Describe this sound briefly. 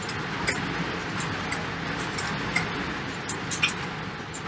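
Stationary exercise bike being pedalled at an easy warm-up pace: a steady whir with scattered light clicks.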